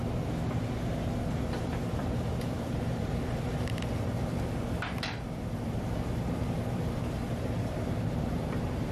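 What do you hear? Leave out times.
Steady low machine hum.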